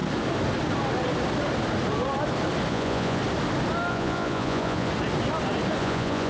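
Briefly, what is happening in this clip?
Water rushing steadily out of a concrete outlet and down an earth channel as inflow into a reservoir, a loud, unbroken rush. A crowd's voices are faintly audible under it.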